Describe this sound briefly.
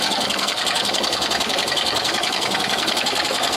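Single-cylinder inboard engine of a wooden motorboat running steadily with a fast, even clatter.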